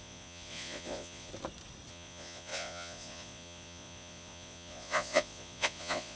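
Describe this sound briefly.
Scattered light clicks and knocks of a metal camp pot and small items being picked up and set down on a camp table.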